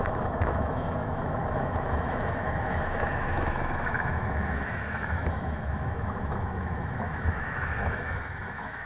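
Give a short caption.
Steady rumble and wind noise of a bicycle riding along a road, picked up by a camera mounted low on the bike.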